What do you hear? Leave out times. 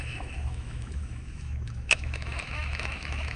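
Calm sea water lapping and sloshing against shore rocks under a low steady rumble, with two sharp clicks.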